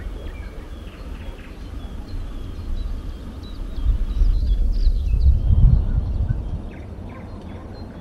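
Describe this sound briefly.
Rural outdoor ambience.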